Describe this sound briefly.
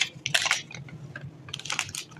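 Paper candy cups rustling and crinkling in gloved hands as chocolate truffles are pressed into them and set into a gift box, in a series of short bursts with pauses between.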